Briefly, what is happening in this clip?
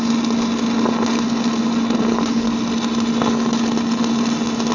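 Stick welding on steel: the electrode's arc crackling and hissing steadily as the bead is run, with a steady hum underneath.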